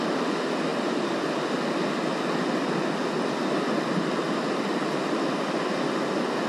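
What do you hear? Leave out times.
Fast-flowing river water rushing steadily, an even hiss with no single splashes standing out.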